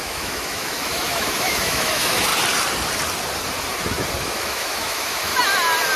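Sea surf washing in the shallows, a steady rushing wash of small breaking waves, with a wave breaking and foaming close by about five and a half seconds in.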